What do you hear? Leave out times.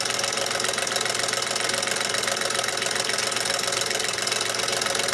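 Singer 221 Featherweight sewing machine's electric motor running steadily, driving a Singer pinking attachment whose toothed wheel cuts a zigzag edge into thin leather.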